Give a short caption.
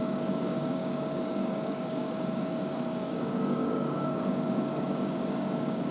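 Freshly overhauled Ford Model A starter motor running free on a bench test.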